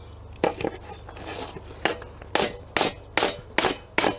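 Lump hammer tapping the steel Nato tow hitch, driving its greased locking mechanism into place. A couple of knocks and a brief scrape, then from about two seconds in a steady run of sharp blows, about two and a half a second.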